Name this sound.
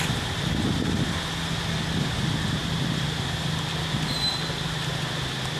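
wind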